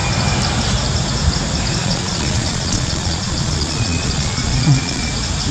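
Outdoor forest ambience: a steady, pulsing insect trill sits high over a low rumbling background. There is one soft low thump about five seconds in.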